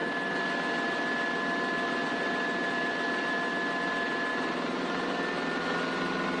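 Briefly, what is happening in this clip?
Schweizer 300CBi helicopter running, its four-cylinder piston engine and rotors heard from inside the cockpit as a steady drone with a whine.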